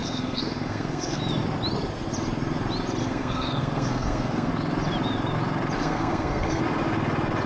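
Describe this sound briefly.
Outdoor garden ambience with small birds chirping.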